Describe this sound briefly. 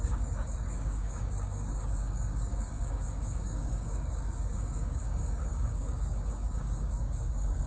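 A steady, high-pitched insect chorus: a rapid, evenly pulsing trill that never lets up, over a low rumble.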